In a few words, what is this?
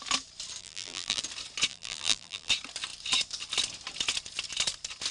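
knife on bamboo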